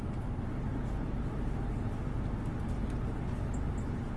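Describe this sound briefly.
2008 Nissan Diesel Space Runner RA (PDG-RA273MAN) city bus diesel engine running with a steady low hum, heard from inside the passenger cabin.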